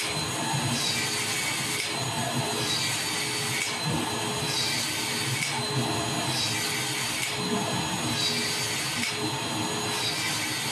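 Uponor ProPEX power expansion tool running, its motor working the expander head in repeated cycles about once a second as it expands the end of a PEX pipe. The tool stops shortly before the end.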